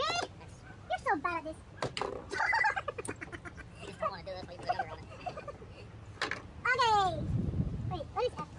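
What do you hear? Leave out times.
A young child's voice making short high squeals and babbling cries that slide down in pitch.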